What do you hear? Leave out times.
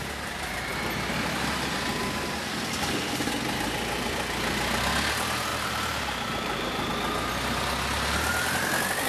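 Long-tail boat engine running at speed, heard from on board, with water and wind rushing past. Its whine slowly falls.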